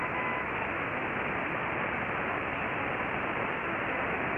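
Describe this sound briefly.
Shortwave AM broadcast received weak and noisy on a communications receiver: a steady rush of static fills the audio.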